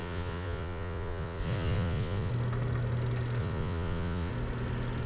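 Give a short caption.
Compact twin-tub washing machine's spin dryer running with a steady motor hum, while water rushes out through its drain tube into a bucket.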